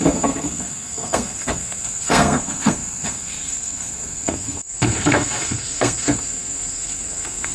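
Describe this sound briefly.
A steady high-pitched drone of insects, with scattered knocks and scrapes of wooden planks and a pole against a bamboo floor frame.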